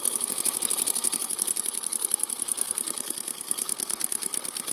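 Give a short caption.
Small single-cylinder diesel engine running with a steady exhaust beat, while its misfire and hunting are being set right.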